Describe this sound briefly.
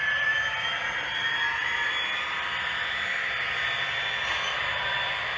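HO scale diesel locomotive model's sound decoder playing diesel engine sound through its small onboard speaker as the locomotive runs under DCC control.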